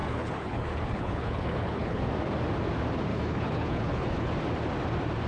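Small surf waves breaking and washing up over wet sand at the water's edge, a steady rushing hiss with a low rumble under it. About five seconds in, a fresh wash comes in and the rush turns brighter and louder.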